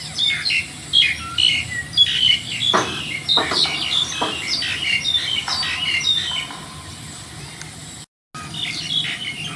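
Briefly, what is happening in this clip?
Birds chirping and twittering in many quick, high calls.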